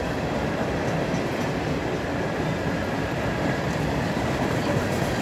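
Hopper cars of a freight rock train rolling past close by: the steady, even noise of steel wheels running over the rails.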